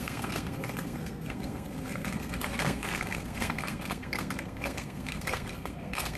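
Crinkly rustling of disposable diapers and a plastic-wrapped pack of nursing pads as the pack is pushed in under a ribbon, made of many small irregular crackles with one sharper one about two and a half seconds in.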